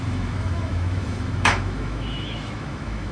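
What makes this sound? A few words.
carrom striker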